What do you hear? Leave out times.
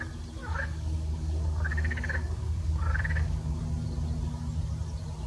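An animal calling.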